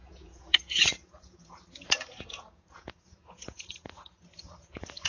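Ladle scooping chicken curry out of a metal kadai and serving it into metal plates: scattered clinks and scrapes of the ladle against metal, with wet squelches of the gravy, the loudest about half a second in.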